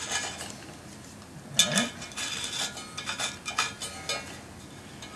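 Utility blade scraping dried old foam and glue off the painted metal frame of an Infinity RSa 10-inch woofer. The blade makes a series of irregular, scratchy strokes, the sharpest about one and a half seconds in.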